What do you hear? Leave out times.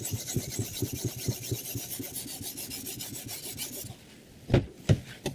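Sharpening stone on a guided knife sharpener's arm scraping back and forth along the edge of a VG10 steel chef knife in quick, even strokes.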